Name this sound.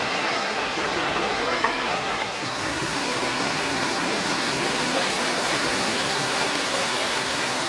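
river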